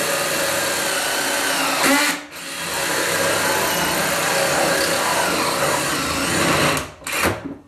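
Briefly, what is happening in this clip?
Power drill turning a three-inch hole saw into a plywood floor: a few short trigger bursts.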